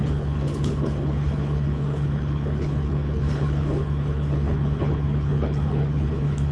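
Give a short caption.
Running noise of a Yokohama Municipal Subway 3000A-series train with Mitsubishi GTO-VVVF drive, heard from inside the passenger car: a steady low hum and rumble of the moving train.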